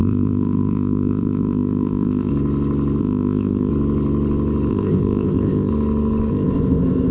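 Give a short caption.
Peterbilt 379's Caterpillar 3406E inline-six diesel, tuned to about 1000 hp, pulling steadily down the highway.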